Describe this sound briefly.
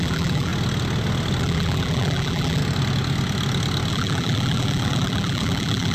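Klemm 35D's propeller engine running steadily at low power, a throbbing idle as the vintage monoplane taxis on grass.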